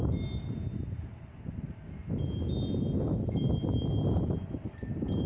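Wind chimes tinkling irregularly over a loud, gusty rush of storm wind that eases briefly twice.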